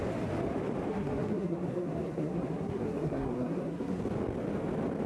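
Steady wind rush buffeting the microphone of a handlebar-mounted camera on a motorcycle at speed, a loud low rumble with no distinct motor note.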